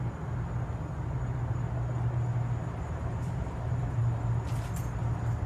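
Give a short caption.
Insects trilling steadily at a high pitch in the night air, over a low steady rumble.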